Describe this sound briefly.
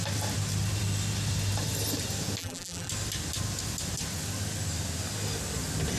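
Long metal ladle turning and mixing cooked dum biryani rice in a large aluminium pot.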